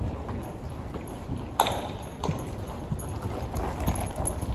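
Horse's hooves thudding in a loose rhythm on soft arena dirt as it moves in a circle on the lunge. A sharp click stands out a little under two seconds in.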